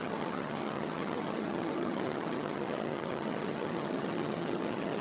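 Steady street ambience: a constant wash of traffic noise with a low, even mechanical hum under it.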